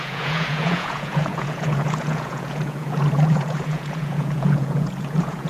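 Water splashing and churning as divers plunge in and swim at the surface, strongest in the first second, over a steady low hum.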